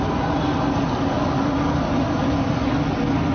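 A steady low mechanical drone with a constant hum, like a running engine, holding even throughout.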